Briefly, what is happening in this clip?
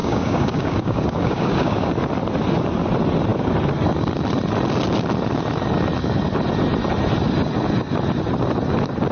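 Steady wind rush on the microphone of a phone carried on a moving Hero Splendor motorcycle, with the bike's running and road noise underneath.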